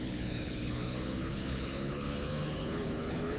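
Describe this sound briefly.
Ducati V4 superbike engine at high road speed, revs repeatedly falling and climbing as the rider rolls off, shifts and accelerates hard again.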